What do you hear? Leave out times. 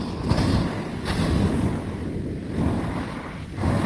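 Sea waves breaking and washing up a shingle beach, with wind buffeting the microphone.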